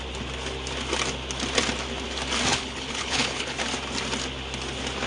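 White tissue packing paper crumpling and rustling in irregular crackles as it is pulled by hand out of a cardboard box.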